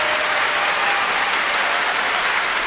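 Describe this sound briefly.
Theatre audience applauding steadily, a dense patter of many hands clapping at once.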